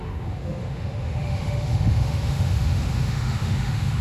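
Power liftgate of a car whirring open: an electric motor hum that wavers at the start, holds steady for about three seconds and stops near the end, over a steady low rumble.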